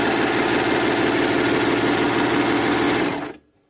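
Overlocker running at a steady fast speed, stitching along the edge of a fabric strip, then stopping abruptly about three and a half seconds in.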